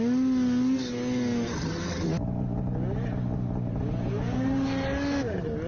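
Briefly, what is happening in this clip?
Arctic Cat snowmobile engine running hard, its pitch dropping and climbing again and again as the throttle is worked.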